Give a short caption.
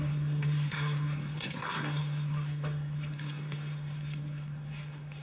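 Wooden spatula stirring pork pieces in a nonstick stockpot on high heat, scraping and clicking against the pot while the meat sizzles.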